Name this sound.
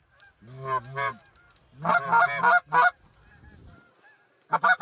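goose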